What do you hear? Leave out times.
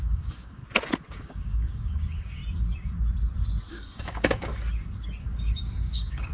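Small birds chirping now and then over a steady low rumble, with about four sharp knocks spread through.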